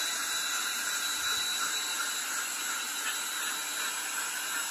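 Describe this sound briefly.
A motor-driven blower running steadily at full power: a loud, even rush of air with a faint whine. It is blowing dust out of a tractor's paper air filter element.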